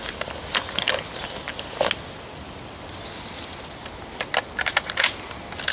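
Scattered sharp clicks and small snaps, coming in a few short clusters, as kit and an airsoft rifle are handled and shifted in dry undergrowth; the loudest clicks come a little over two-thirds of the way in.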